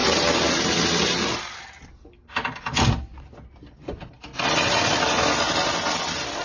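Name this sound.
cordless ratchet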